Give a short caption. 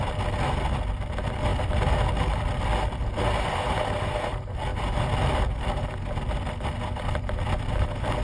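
BMW R1200GS flat-twin engine running steadily under way, mixed with rushing wind that crackles and buffets on the camera microphone.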